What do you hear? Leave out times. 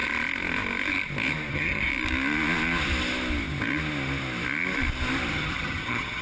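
Dirt bike engine revving up and down continuously as the bike is ridden hard along a forest trail.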